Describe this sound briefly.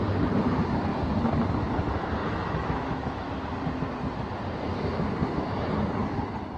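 Electric multiple unit (EMU) suburban local train passing close by, its wheels rumbling and clattering over the rails.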